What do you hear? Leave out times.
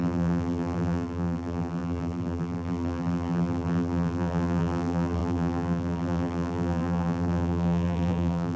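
Avro Lancaster's four Merlin V12 piston engines running steadily at low power on the ground, propellers turning, a deep even engine hum with no change in pitch.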